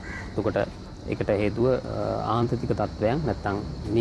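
A crow caws about two seconds in, over a man speaking.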